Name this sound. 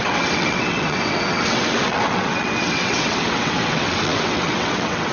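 factory machinery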